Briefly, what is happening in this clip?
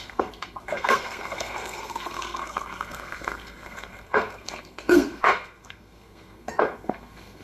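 Plates and dishes knocking and clinking on the dinner table, about nine sharp clinks spread out, with two stretches of water being poured into a glass in between.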